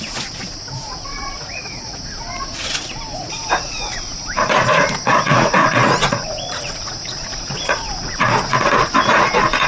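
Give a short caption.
A long thin rolling pin (oklava) rolling out thin sheets of dough on a floured wooden table, with several runs of rolling and many taps and knocks of the pin and hands on the board.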